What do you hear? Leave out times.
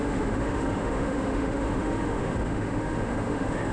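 Steady running noise of an MRT Line 3 train car in motion, heard from inside the carriage: an even rumble with a few steady humming tones running through it.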